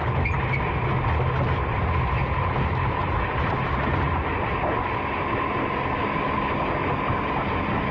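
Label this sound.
tractor engine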